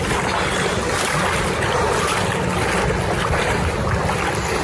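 Steady rush of wind and sea water, with wind buffeting the microphone.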